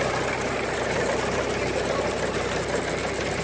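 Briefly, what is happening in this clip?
Restored 19th-century self-raking reaper at work mowing grass: its sickle bar and gearing clatter steadily. A steady engine hum runs underneath.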